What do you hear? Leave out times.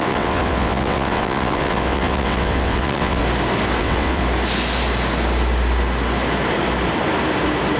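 A 2009 New Flyer DE60LF articulated diesel-electric hybrid bus with a GM-Allison EP-50 drive runs with a steady low drone as it pulls in and stands at the platform.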